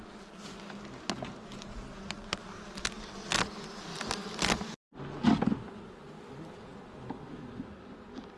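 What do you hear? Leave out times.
Honeybees buzzing in a steady hum around an opened hive, broken by occasional sharp knocks as the hive and its frames are handled.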